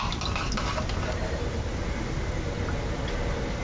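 Metal teaspoon stirring milk with red food colouring in a plastic measuring jug: faint liquid stirring, with a few light clicks of the spoon against the jug in the first second and again just before the end.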